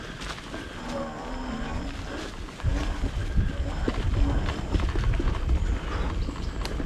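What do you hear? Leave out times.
Wind buffeting the microphone over the rumble of an electric bike riding fast on a rough woodland trail, with scattered knocks from bumps and debris thrown up by the tyres.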